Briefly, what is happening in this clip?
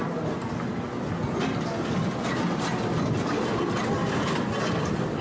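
Casino floor ambience: a steady din of many people talking at once, mixed with slot-machine clatter and scattered short clicks.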